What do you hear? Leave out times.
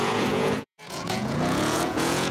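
Corvette V8s doing donuts.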